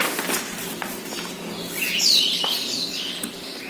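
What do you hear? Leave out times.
Paper rustling and soft clicks as textbook pages are turned.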